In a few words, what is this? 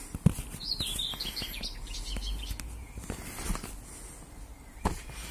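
bird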